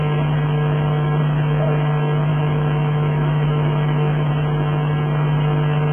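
Steady low electrical hum, with fainter steady tones above it, unchanging throughout.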